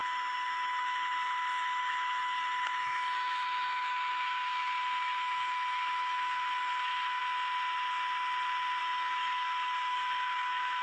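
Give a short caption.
Transistor radio's speaker putting out a steady test tone over loud hiss: the tone-modulated 455 kHz signal from a signal generator, heard while the IF transformer cores are peaked during alignment.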